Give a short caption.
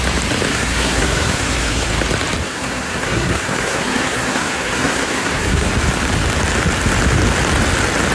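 Heavy rain pouring down steadily as an even hiss.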